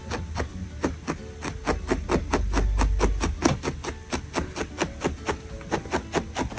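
A barbed felting needle stabbing quickly and repeatedly through wool into a felting pad: faint, even ticks at about five a second.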